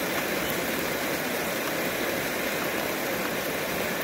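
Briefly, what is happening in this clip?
Steady rain falling in a downpour, an even hiss.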